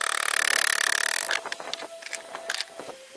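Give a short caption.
Hammer striking the wooden handle of a carving chisel, irregular sharp knocks as the chisel cuts into a wooden relief panel.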